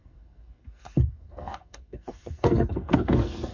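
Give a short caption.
Dishes knocking and clinking at a sink.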